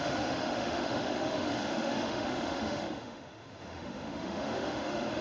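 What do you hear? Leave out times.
JCB backhoe loader's diesel engine running under load as the machine pushes and levels sand with its front bucket.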